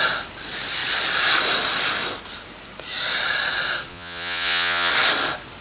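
Breath blown in about four puffs of roughly a second each over wet acrylic pour paint, spreading it out in the bloom technique.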